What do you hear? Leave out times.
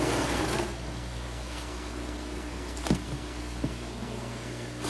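A steady low machinery hum under handling noises.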